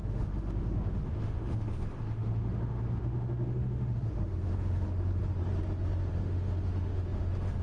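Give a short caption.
Scania OmniCity single-deck bus heard from inside the passenger saloon as it drives: a steady low diesel engine hum whose note steps up and down, with a faint whine rising and falling several times.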